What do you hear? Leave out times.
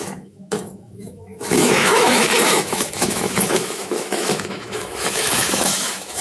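Zipper of a fabric travel bag being pulled open, with the cloth rustling as the bag is handled.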